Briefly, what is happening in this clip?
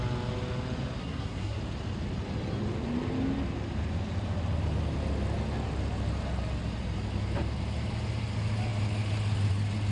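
Several classic American cars' engines running at idle as the cars creep past one after another, with short rising revs now and then.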